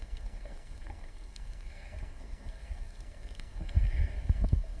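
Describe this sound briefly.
Underwater ambience picked up by a submerged camera: a steady scatter of faint clicks and crackles over a low rumble.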